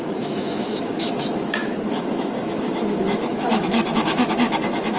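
Quick rhythmic panting breaths, several a second, starting about three and a half seconds in, after a short hiss and a few light clicks near the start.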